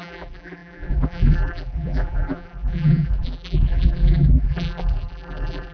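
Footsteps of someone walking a grassy, stony path, with low uneven rumbling from wind or handling on the camera's microphone, surging about once a second.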